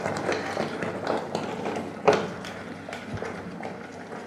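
A spoon stirring a thick rice-and-lentil jaggery pudding in a metal pot, with irregular light knocks and scrapes against the pot. There is one louder clack about two seconds in.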